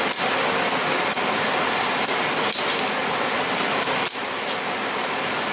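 Light metallic clinks and rattles, about five scattered over several seconds, the loudest about four seconds in, as copper wire is handled and looped through the straps and hardware of a hanging heavy punching bag.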